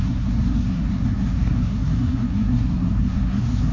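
Steady low mechanical hum with one constant tone over a rumble, unchanging throughout.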